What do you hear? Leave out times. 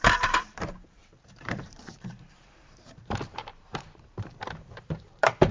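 Unboxing handling noise: cardboard box flaps and packing rustling and scraping, with a series of knocks and thumps as the plastic spreader tank of a DJI Agras T20P is lifted out and set down on the table.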